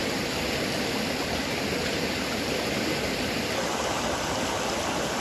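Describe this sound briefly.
Shallow mountain stream running over stones, a steady rushing and burbling of water.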